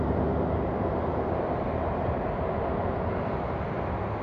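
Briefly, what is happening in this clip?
Interstate highway traffic.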